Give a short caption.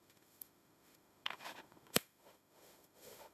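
Nitrogen triiodide, a contact explosive, going off in sharp cracks as it is wiped on the ground.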